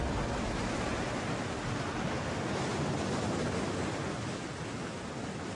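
Steady rushing wash of sea surf, slowly fading.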